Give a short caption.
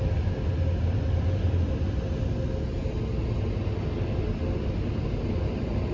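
Car wash dryer blowers running, heard from inside a car: a loud, steady low rumble with a humming tone.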